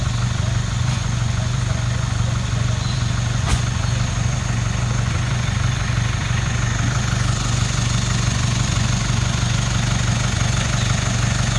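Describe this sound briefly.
Vehicle engine idling steadily.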